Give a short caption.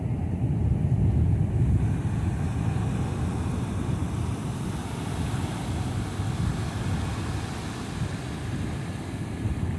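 Ocean surf breaking and washing up a sandy shore in a steady rush.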